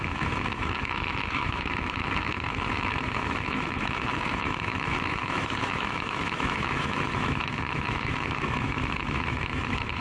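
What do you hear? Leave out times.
Bandolero race car's single-cylinder Briggs & Stratton engine running hard on track, heard from the cockpit.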